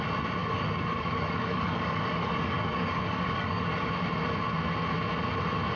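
Eberspächer diesel night heater running steadily at its exhaust outlet, a loud even rush with a constant whine, on the original exhaust pipe before any silencer is fitted.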